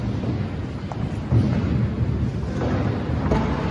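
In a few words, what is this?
footsteps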